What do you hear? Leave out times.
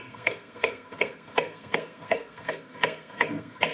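Knife dicing zucchini on a wooden cutting board.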